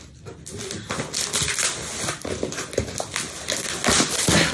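Taped cardboard shipping box being pulled open by hand, its packing tape and plastic wrap crinkling and tearing. Two loud knocks about half a second apart near the end.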